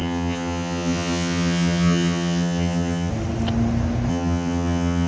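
Freeway traffic passing close by on the bridge: a steady roar of tyres with the hum of car and truck engines.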